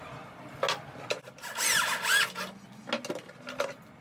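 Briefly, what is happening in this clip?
Handheld electric drill boring into a hardwood board in short bursts, its whine rising and falling as the trigger is squeezed and let off, among knocks and clicks of wood and tools being handled.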